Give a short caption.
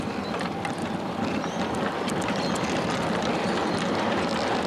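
A ridable miniature steam railway train running on its track: a steady rumble of steel wheels on rail.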